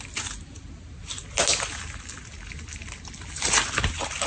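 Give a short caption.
Slime being worked by hand, sticking and tearing apart with crackling and small pops.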